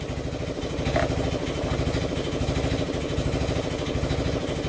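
Workshop air compressor running steadily with a regular pulsing beat, still building up to pressure.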